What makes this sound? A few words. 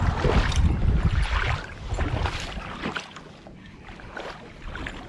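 wind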